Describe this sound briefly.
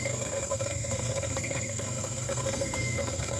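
Crickets chirping in short repeated bursts over a steady low hum and a faint high tone.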